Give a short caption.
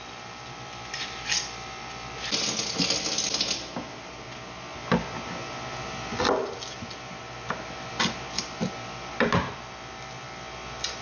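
Kitchen knife and vegetables knocking and tapping on a plastic cutting board in scattered, irregular strikes.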